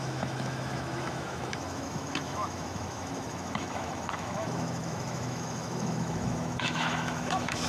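A baseball bat strikes a pitched ball with a sharp crack about six and a half seconds in, the loudest sound here. A few quieter single knocks and clicks come every second or two before it, over a faint steady low hum.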